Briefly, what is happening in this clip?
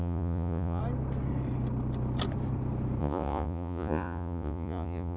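Toyota Prado 90 series engine idling steadily while the vehicle stands still.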